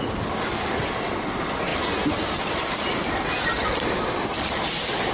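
Steady high-pitched chorus of insects in the bush, with a few faint ticks and rustles from manuka twigs being snapped off and handled.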